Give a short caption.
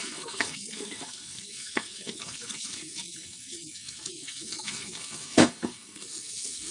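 Water running from a kitchen tap into a stainless-steel sink as washed pans and a plastic bowl are rinsed under it, with clatters of metal cookware knocking against the sink and each other.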